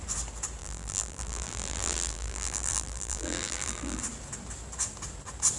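Sharpie fine-point marker writing on a paper legal pad: faint, irregular strokes of felt tip on paper as a word is written out.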